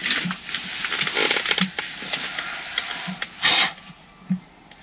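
Rustling of winter clothing and gear with small clicks as an ice-fishing rod and line are handled, then one short, louder rustle a little after three and a half seconds in as the angler sits back on his seat.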